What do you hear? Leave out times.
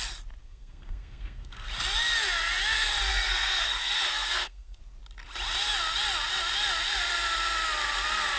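Makita battery-powered chainsaw cutting through a tree trunk, its motor whine wavering in pitch as the chain loads up in the wood. The whine breaks off briefly several times.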